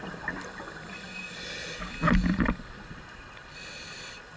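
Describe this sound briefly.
A scuba diver breathing through a regulator, heard underwater: hissing inhales alternate with gurgling bursts of exhaled bubbles, a few breaths in all.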